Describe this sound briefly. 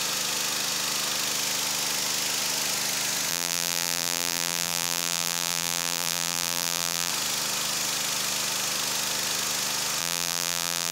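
A homemade chainsaw mill's engine running steadily under load as its full-chisel chain rips lengthwise through a poplar cant. The engine note is loud and even over the hiss of the cut, with no change.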